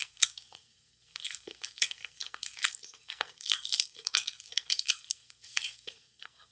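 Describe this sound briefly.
Close-miked chewing of a Japanese wagashi sweet, with many sharp mouth clicks throughout.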